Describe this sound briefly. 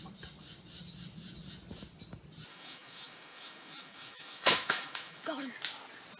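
Crickets chirping in a steady fast pulse.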